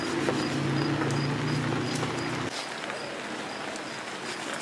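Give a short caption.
Steady light patter of rain with an insect's faint, evenly pulsed high trill, and scattered small clicks and taps of a knife cutting raw chicken pieces over a steel bowl.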